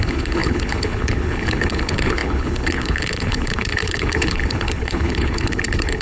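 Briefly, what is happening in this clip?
Bicycle rolling over a gravel trail: tyres crunching on loose stones, fast rattling from the bike, and a low rumble.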